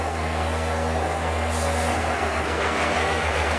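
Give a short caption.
Concrete block-making machinery running with a loud low vibrating hum.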